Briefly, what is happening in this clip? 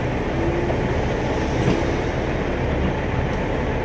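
Heavy tow truck's diesel engine idling steadily, a constant low drone.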